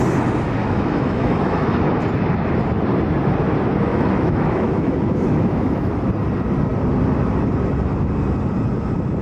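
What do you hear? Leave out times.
Jet airliner engines at high power, a loud, steady rush of noise that does not let up.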